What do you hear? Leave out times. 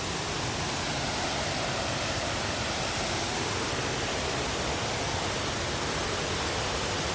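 Loud, steady rushing of a waterfall, an unbroken wash of water noise with no change in level.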